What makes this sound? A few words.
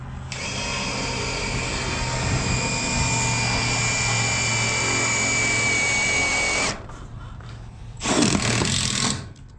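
cordless drill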